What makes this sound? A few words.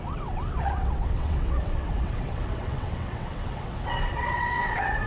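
rooster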